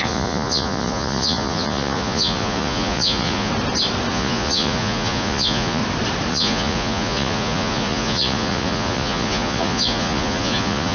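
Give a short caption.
Eurasian tree sparrow chirping.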